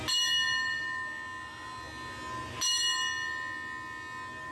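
Railway station's hand bell struck three times, about two and a half seconds apart, each stroke ringing on with clear, steady tones until the next. At a Thai railway station this bell is rung as the signal for a train's departure.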